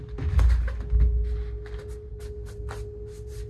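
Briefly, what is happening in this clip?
Muffled thumps and scuffs of a self-defence grappling move: feet shuffling on foam floor mats and hands striking and grabbing.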